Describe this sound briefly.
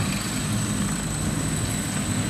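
Industrial brush sanding machine for wood doors running steadily: a continuous low mechanical hum with a thin, steady high whine over it.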